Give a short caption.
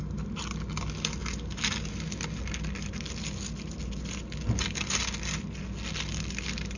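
Thin artist tissue paper rustling and crinkling softly as hands rub and press it down over an inked gel printing plate, with scattered faint ticks and a steady low hum underneath.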